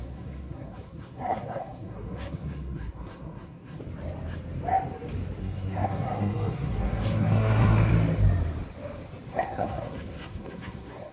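Jack Russell terrier giving a few short, spaced barks. A passing vehicle swells up and fades away in the middle, loudest about seven and a half seconds in.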